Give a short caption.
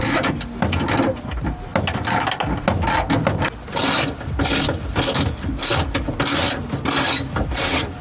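Hand ratchet wrench clicking, first in irregular strokes mixed with knocks of tools against the car's interior.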